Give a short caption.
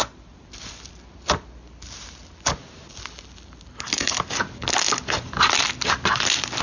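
Crunchy slime being squeezed by hand and pressed with a metal utensil, giving irregular crisp crackling and popping in quick clusters, with quieter stretches between.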